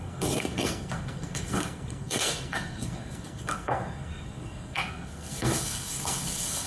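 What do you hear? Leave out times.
A plastic squeeze bottle of mayonnaise being handled and squeezed over a mixing bowl: a run of irregular sharp clicks and knocks, some loud, through the whole stretch.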